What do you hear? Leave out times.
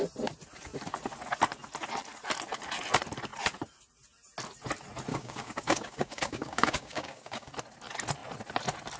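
Clear plastic packaging crinkling and clicking as hands handle a boxed action figure and pull pieces from its plastic tray.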